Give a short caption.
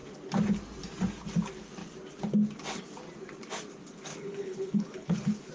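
Repeated short spritzes from a trigger oil sprayer misting olive oil onto raw chicken halves, mixed with gloved hands rubbing and patting the wet chicken skin on a metal sheet pan.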